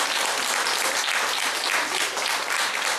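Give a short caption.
Audience applauding.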